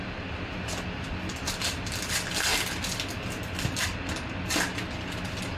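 Foil wrapper of a 2020 Panini Legacy football card pack crinkling and tearing as it is ripped open by hand, in a run of crisp crackles, the loudest a little under two and a half seconds in.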